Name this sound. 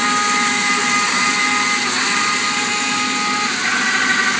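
toy robot motor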